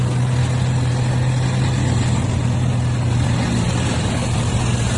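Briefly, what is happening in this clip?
Heavy diesel engines of mining haul trucks and an excavator running as the trucks manoeuvre, a steady low hum under a high steady whine.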